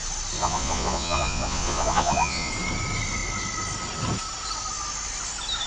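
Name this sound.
guineafowl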